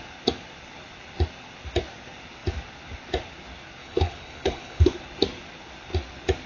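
Computer mouse clicking: about a dozen faint, short clicks at irregular intervals, roughly two a second, as paint is dabbed on in a 3D texture-painting program.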